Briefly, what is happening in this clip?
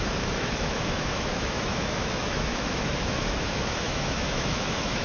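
Ryuzu Falls, a cascading waterfall in heavy flow: water rushing steadily and loudly with no break or change.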